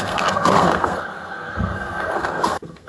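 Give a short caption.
Silicone spatula stirring and scraping thick béchamel sauce around a stainless steel saucepan, a few scraping strokes over a steady hiss.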